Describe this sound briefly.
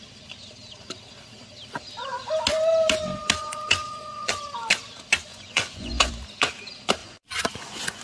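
Machete blade chopping chips off a block of wood in sharp strokes.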